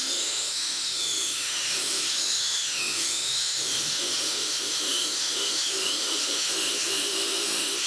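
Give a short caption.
Rotary car polisher with a wool pad running at a slightly higher speed setting, cutting compound into paint to level a scratch. Its motor whine wavers in pitch as the pad is pressed and moved across the panel.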